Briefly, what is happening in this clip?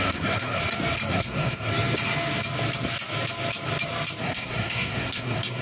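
Two metal spatulas chopping and scraping chicken on a steel flat-top griddle: a rapid, uneven run of sharp clacks of steel on steel.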